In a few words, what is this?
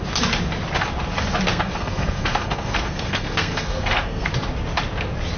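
keyboard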